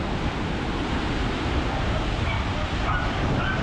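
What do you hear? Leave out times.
Loud, steady rush of fast-flowing water released under pressure from a dam at a hydroelectric plant, a dense noise without let-up.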